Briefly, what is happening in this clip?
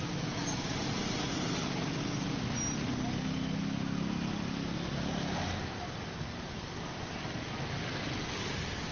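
Busy city street traffic: motorcycles and motorcycle-sidecar tricycles running past along with cars, a steady mix of small engines.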